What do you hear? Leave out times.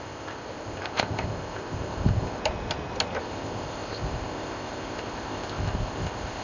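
A 5/16-inch nut driver working the throttle-cable clamp screw on a Briggs & Stratton lawnmower engine: a few scattered light metal clicks and taps.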